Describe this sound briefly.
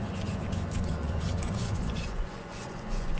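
A knife cutting and scraping through a blackfin tuna's skin and flesh on a concrete cleaning table, in short rasping strokes.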